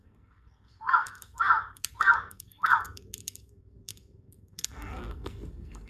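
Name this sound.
crow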